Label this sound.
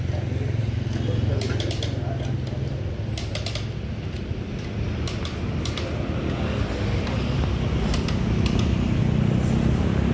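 wrench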